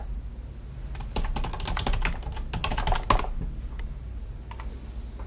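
Typing on a computer keyboard: a quick run of keystrokes with one louder key near the middle, then a few scattered clicks near the end.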